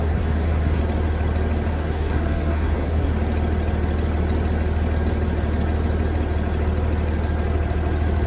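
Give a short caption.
2009 Cummins ISX inline-six turbo diesel idling steadily: a deep, even hum that holds the same engine speed throughout.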